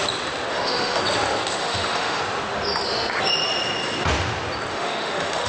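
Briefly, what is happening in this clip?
Table tennis ball being struck by bats and bouncing on the table during rallies: short, sharp clicks at irregular intervals.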